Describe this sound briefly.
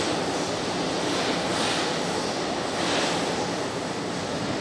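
São Paulo Metro Line 1 train pulling away along the tunnel, its running noise loud and steady.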